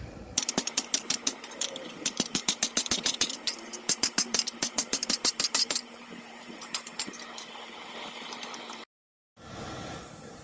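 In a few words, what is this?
hammer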